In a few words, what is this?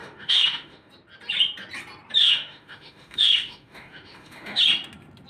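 budgerigar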